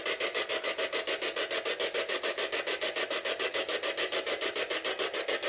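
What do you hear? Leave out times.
Ghost-hunting spirit box sweeping through radio frequencies.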